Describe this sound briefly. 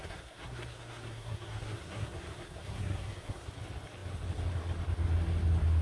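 Speedboat engine running as the boat passes.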